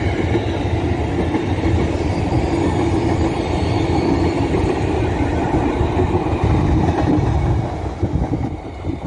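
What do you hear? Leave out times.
KRL Commuter Line electric multiple unit passing close by, its wheels rumbling and clattering over the rails and points.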